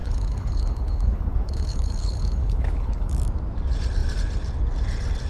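A spinning fishing reel being cranked in three spells of a second or two, its gears whirring as line is wound in, over a steady low rumble.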